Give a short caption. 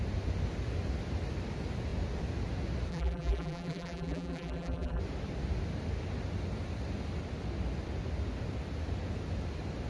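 Steady rushing of nearby river rapids, an even noise without breaks.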